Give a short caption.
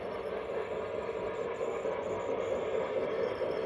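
O-gauge model steam locomotive and its freight cars rolling along three-rail track, a steady rumble of wheels and mechanism that grows gradually louder as the train approaches.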